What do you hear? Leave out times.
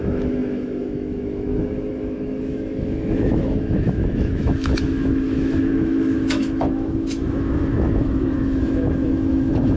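Fishing boat's engine running with a steady drone, with wind on the microphone and a few light sharp clicks.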